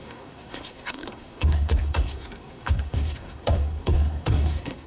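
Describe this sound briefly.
Gloved hand tapping a rubber door weatherstrip seal onto the door-opening lip of a Toyota Tacoma's body, seating it so it locks in place.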